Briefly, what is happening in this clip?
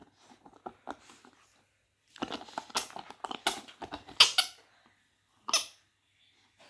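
Pomeranian chewing and mouthing a toy ball: irregular bursts of gnawing and snuffling noise.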